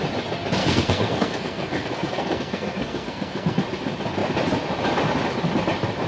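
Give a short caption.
Passenger train running at speed heard from beside an open coach door: a steady rush of wheels on rail with clickety-clack over rail joints and points, and a few louder passages where the coach crosses points.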